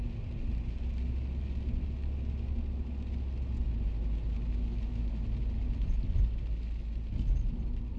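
Steady city street ambience at night: a low rumble of distant traffic with a faint hiss.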